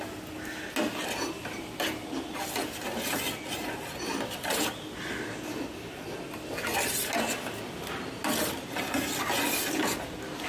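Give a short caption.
A metal spatula stirring thickening milk in a metal pot, scraping and knocking against the pot with irregular clinks.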